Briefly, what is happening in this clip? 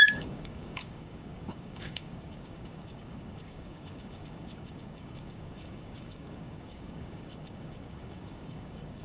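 Steel grooming scissors snipping through a Samoyed's thick white coat: a long, irregular run of faint, crisp snips.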